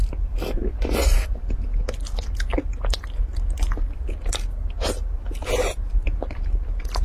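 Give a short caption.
Close-miked eating of a filled pastry: bites, chewing and crunching, with many short wet mouth clicks and crackles at an uneven pace. A steady low hum runs underneath.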